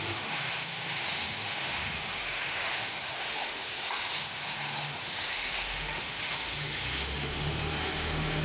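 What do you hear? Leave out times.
Fried quail eggs sizzling gently in a thick, sticky fish-sauce glaze in a nonstick frying pan on low heat, stirred with a spatula, with small clicks and scrapes.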